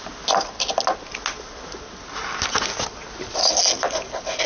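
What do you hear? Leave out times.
Small sharp clicks and rattles of alligator test clips and a paper-cased electrolytic capacitor being handled on a bench.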